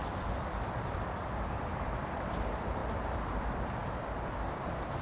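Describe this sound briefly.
Outdoor ambience.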